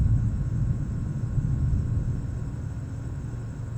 Soundscapes > Urban
250818 230417 PH Thunderstorm in the night
Thunderstorm in the night. I made this recording at about 11:15PM, from the porch of a house located at Santa Monica Heights, which is a costal residential area near Calapan city (oriental Mindoro, Philippines). Apart from the crickets and the neighbour’s air conditioner, you will hear a thunder storm coming, with some deep and long thunder rolls, some rain, as well as the fog horn of a ship living the city harbour (at #2:16), some vehicles passing by in the street, a party in the neighbourhood, and dogs barking in the distance. Recorded in August 2025 with a Zoom H5studio (built-in XY microphones). Fade in/out applied in Audacity.